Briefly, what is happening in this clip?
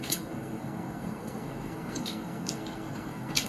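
Close-up eating sounds: a person chewing roast chicken.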